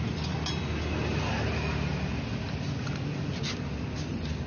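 Steady low rumble of a motor vehicle engine running nearby, with a couple of sharp metallic clicks as the exhaust pipe and torch are handled.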